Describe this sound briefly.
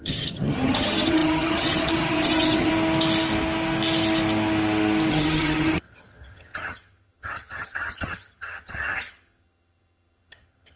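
Compressed-air blow gun hissing in short blasts into the freshly tapped exhaust-bolt holes of the cylinder head, clearing them of debris and cleaner.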